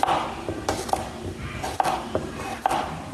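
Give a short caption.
A kitchen knife slicing a cucumber into thin rounds on a plastic chopping board.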